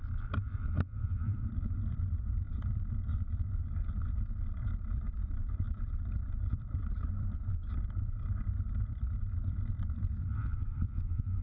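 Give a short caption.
Steady wind and trail rumble on an action camera's microphone while riding a mountain bike down a dirt trail.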